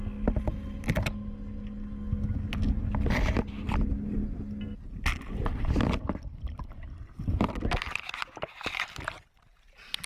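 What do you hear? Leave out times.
Underwater action-camera audio: muffled water noise with scattered sharp clicks and knocks.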